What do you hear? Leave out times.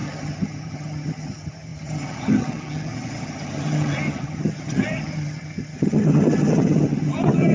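Jeep Wrangler engine running at low revs as the Jeep crawls over rock.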